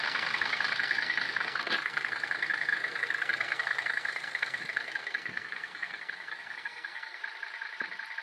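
Mercedes W126 300SD's five-cylinder turbodiesel engine idling steadily, growing somewhat quieter over the last few seconds.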